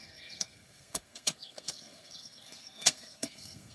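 Hand hoes chopping into garden soil as several men till by hand: irregular sharp strikes, about seven in four seconds. Small birds chirp in the background.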